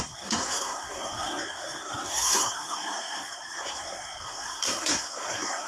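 Water of a kofta pulao boiling hard in a wide nonstick pan on high flame: a steady bubbling and crackling, broken by a few sharp knocks right at the start and a pair of knocks about four and a half seconds in.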